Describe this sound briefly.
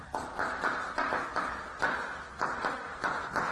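Chalk on a blackboard, writing a word.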